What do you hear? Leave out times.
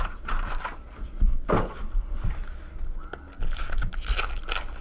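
Foil trading-card packs being torn open and crinkled by hand, with irregular rips, rustles and small clicks.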